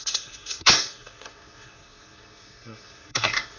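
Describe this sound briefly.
Pyraminx puzzle being turned fast in a speedsolve.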